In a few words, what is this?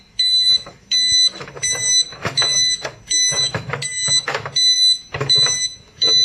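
fire alarm panel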